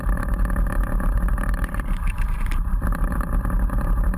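Snowmobile engine idling steadily, heard from a camera mounted on the sled, with an even, unchanging note.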